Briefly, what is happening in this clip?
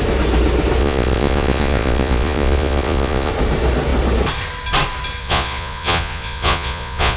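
Nickel Plate Road 2-8-4 Berkshire steam locomotive No. 765 working a passenger train. First a steady rumble and hiss.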